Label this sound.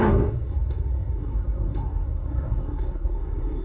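door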